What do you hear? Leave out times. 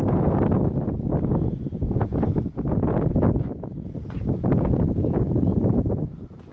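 Wind buffeting the microphone in gusts: a loud, rumbling rush that swells and eases, dropping away briefly a few times.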